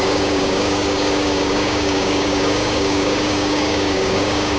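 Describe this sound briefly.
Masport Contractor 21-inch walk-behind mower's single-cylinder engine running steadily.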